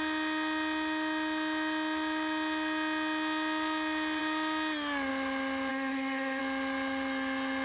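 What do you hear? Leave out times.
Electric motor and propeller of a Hawk Sky RC plane whining steadily, heard from a camera on board the plane.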